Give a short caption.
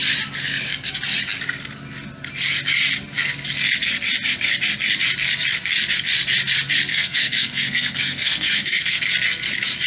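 Hand wire brush scrubbing the char off Lichtenberg burn marks on a wooden board in quick back-and-forth strokes.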